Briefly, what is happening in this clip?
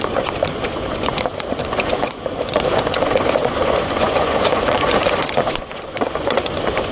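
Rain falling steadily, with many sharp ticks of drops striking the window glass; it drops away briefly a few times.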